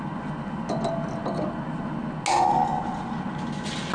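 Metal tools being handled at a lathe mandrel after a valve spring has been wound from steel wire: a few faint clicks, then a sharp metallic clink with a short ring about halfway through, and another quick double clink near the end.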